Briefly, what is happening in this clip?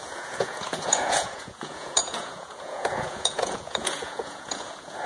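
Footsteps on a gritty concrete basement floor, with irregular small clicks and clinks of debris underfoot.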